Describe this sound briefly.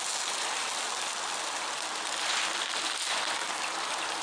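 Campfire embers hissing and crackling under a whole trout cooked directly on the coals, with a few sharp pops scattered through.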